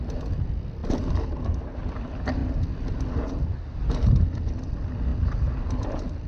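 Mountain bike ridden fast down a dirt jump trail, heard from a GoPro on the rider: a steady rumble of wind and tyres on the dirt, with clattering knocks from the bike over bumps about one, two and a half and four seconds in, the loudest near four seconds.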